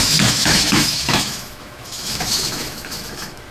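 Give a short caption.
Hobby servos of a 24-servo hexapod robot whirring and chattering as its legs step, with rapid clicks of the feet and joints on a hardwood floor.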